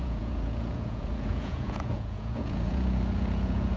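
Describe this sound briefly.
Copperhead 18 mud motor running steadily, pushing a boat through flooded timber.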